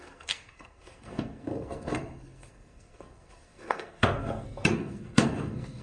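Manual caulking gun being worked along a wall seam: trigger squeezes and plunger clicks amid rubbing and handling noise. Three loud, sharp clacks come between about three and a half and five seconds in.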